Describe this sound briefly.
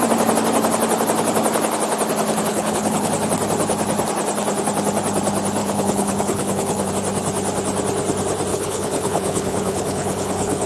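Small two-blade helicopter on the ground after landing, its engine and rotor still running: a steady drone with a low hum that sags slightly in pitch and grows gradually quieter as the rotor winds down.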